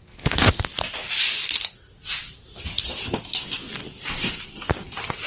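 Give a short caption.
Handling noise as a 32-inch flat-screen TV is turned over and stood upright on a bed: rustling and scraping with several knocks.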